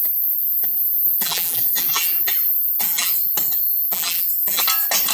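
Small metal spade digging into stony gravel soil: a run of irregular scrapes and sharp clinks of metal on stone, beginning about a second in. Crickets chirp steadily throughout.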